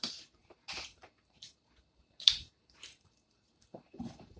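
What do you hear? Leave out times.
Wet shells of Cajun boiled peanuts cracking and squishing as they are split open by hand, mixed with close chewing. The sounds come as scattered short crackles and clicks.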